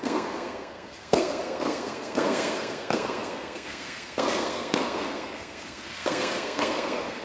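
Tennis ball struck by rackets and bouncing on the court during a doubles rally: a string of sharp hits about a second apart, each trailed by echo from the large indoor hall, the loudest about a second in.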